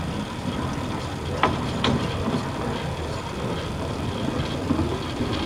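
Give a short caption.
Narrow-gauge steam train running, heard as a steady rumble and hiss with scattered sharp clicks on an old cine-film soundtrack.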